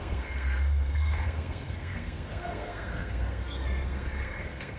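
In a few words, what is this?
crow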